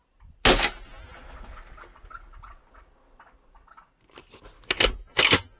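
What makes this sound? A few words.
rifle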